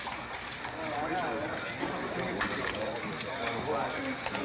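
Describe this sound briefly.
Indistinct talking in the background, too unclear to make out words.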